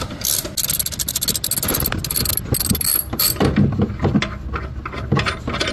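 Ratchet wrench clicking rapidly as it backs out an alternator mounting bolt, then slower, scattered clicks and knocks in the second half.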